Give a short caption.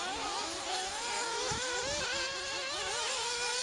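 Several radio-controlled off-road buggies racing, their small motors revving up and down in overlapping high-pitched whines.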